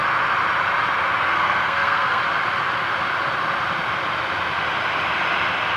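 Airbus A400M's four TP400 turboprop engines and their eight-bladed propellers running on the runway before takeoff, a loud, steady, even noise.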